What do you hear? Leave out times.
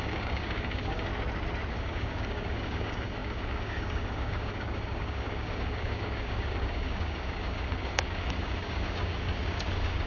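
Boat engine running steadily, a continuous low rumble with a wash of noise over it.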